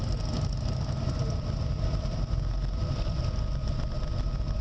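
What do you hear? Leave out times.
Steady low rumble of a Harley-Davidson Road King's V-twin engine mixed with the many motorcycle engines around it riding slowly in a pack. A thin steady whine sits over the rumble, with a few sharp clicks.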